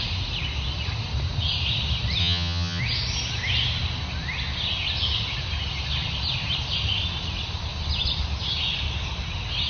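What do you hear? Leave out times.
Several songbirds singing at once: a steady stream of short, high chirps and trills overlapping, with a low steady hum underneath.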